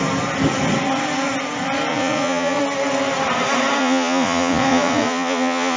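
C-Fly Faith 2 Pro quadcopter drone flying, its four brushless motors and propellers giving a steady buzzing hum whose pitch wavers slightly.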